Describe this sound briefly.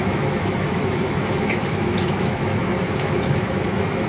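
Battered chicken pakoras deep-frying in hot oil in a wok: a steady sizzle with many small high crackles and pops throughout.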